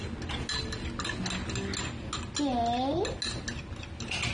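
A metal fork clinking against a ceramic bowl as egg is beaten. The clinks are quick and uneven, a few a second, with a short break in the middle.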